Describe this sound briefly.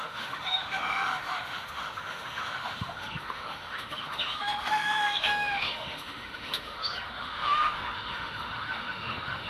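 A shed full of caged kampung chickens clucking and calling together: many short, overlapping calls in a continuous chatter.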